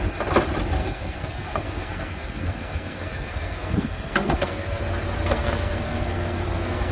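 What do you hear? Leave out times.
Diesel engine of heavy earthmoving machinery running steadily under a low rumble.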